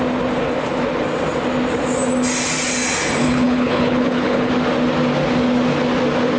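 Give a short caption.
A train moving through a station with a steady hum.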